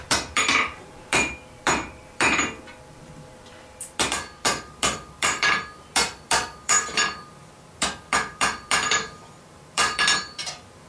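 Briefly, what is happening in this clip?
Blacksmith's hand hammer striking red-hot iron on an anvil, in runs of several quick blows with short pauses between.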